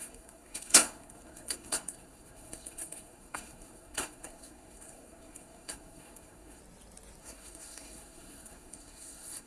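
Firewood burning in a steel mangal, crackling with sharp pops: the loudest about half a second in, several smaller ones over the next few seconds, then fewer.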